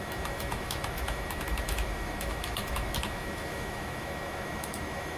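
Typing on a computer keyboard: a quick run of keystrokes for about three seconds, then one more short click near the end.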